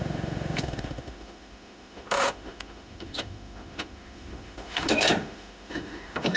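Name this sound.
motor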